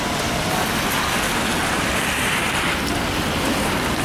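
Wind on the camera microphone, a choppy low rumble under a steady outdoor hiss that swells for a second or two in the middle and fades again.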